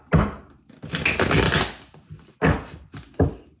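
A deck of tarot cards shuffled by hand: sharp taps and knocks of the cards, with a quick flurry of flicking cards about a second in that lasts most of a second.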